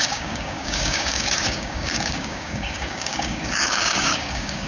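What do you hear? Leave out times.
Fresh green leaves rustling and crinkling as they are handled and pulled apart by hand, in several short bursts.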